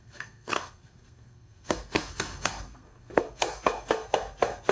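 Sharp hammer taps on the end of a Franklin 3/4 hp electric motor's case, knocking the end bell loose to separate the case. A few blows at first, then a quick run of about five taps a second near the end.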